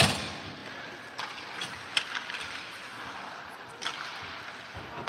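Hockey sticks and pucks cracking on the ice and boards, echoing through an empty arena. One loud crack comes near the start, followed by several lighter clacks, over a steady hiss of skates on the ice.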